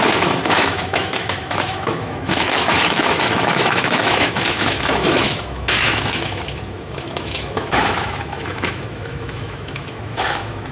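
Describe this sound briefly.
Plastic foil snack packets crinkling and rustling as they are handled and opened, in loud bursts with quieter stretches between, along with puffed corn snacks shifting about as a hand rummages through them in a bowl.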